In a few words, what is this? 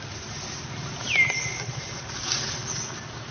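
animal call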